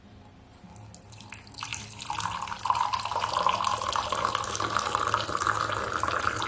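Liquid poured from above into a drinking glass, splashing steadily as the glass fills, starting about one and a half seconds in.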